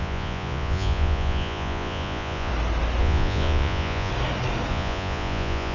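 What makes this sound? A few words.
tennis ball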